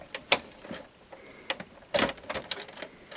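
Small plastic clicks and taps as hands work the printer's plastic housing and unplug the scanner's cable connectors from the control board: a sharp click about half a second in, a quick cluster of clicks a little past the middle, and another click near the end.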